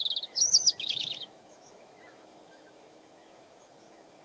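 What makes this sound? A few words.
bird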